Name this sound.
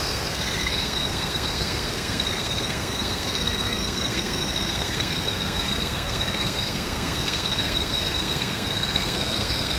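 quadcopter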